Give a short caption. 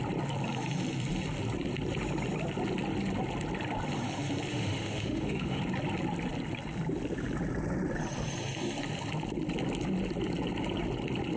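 Underwater, a scuba diver's regulator breathing.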